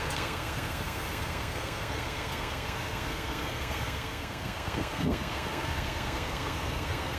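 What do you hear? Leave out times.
Heavy rotator wrecker truck's diesel engine running at idle, a steady low rumble.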